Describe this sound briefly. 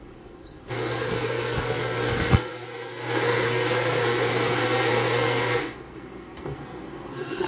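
Dr.coffee F11 bean-to-cup espresso machine brewing an espresso.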